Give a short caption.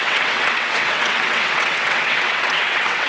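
Audience applauding, a steady spread of clapping from many hands.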